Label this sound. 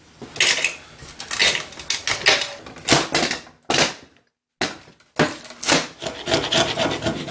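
woodworking tools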